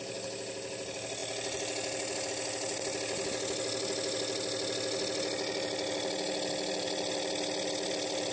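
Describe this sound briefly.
Small electric motor of a Piko Sonnette toy washing machine running steadily, turning the drum through its drive with an even hum.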